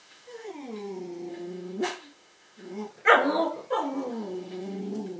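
Jack Russell–beagle cross dog baying at another dog: a long drawn-out howl that starts high and drops, a sharp yelp about one and a half seconds in, a loud bark about a second later, then another long howl that drops and holds.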